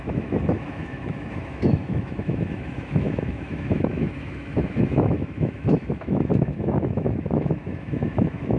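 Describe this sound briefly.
Speedboat under way: its outboard motor running under a constant, irregular buffeting of wind on the microphone.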